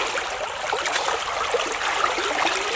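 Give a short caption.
Shallow river water splashing and sloshing around wading legs and stirring hands, with water poured out of a pot.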